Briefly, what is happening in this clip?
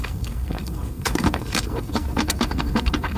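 Close-miked eating sounds played at double speed: chocolate-coated ice cream bars being bitten and chewed, with many crisp crackles over a steady low hum.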